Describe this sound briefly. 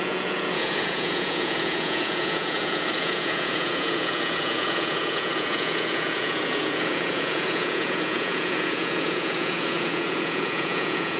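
Simulated diesel truck engine from an RC truck's add-on sound module, running steadily at about idle through the truck's small speaker.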